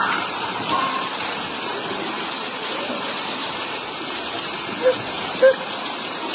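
Steady rush of water with splashing from children swimming through floodwater. Two short sharp sounds about half a second apart come near the end, the loudest moments here.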